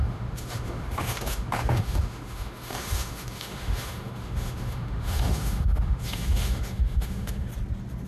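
Sheets of paper rustling and being handled, with scattered light clicks and soft thumps on the work table.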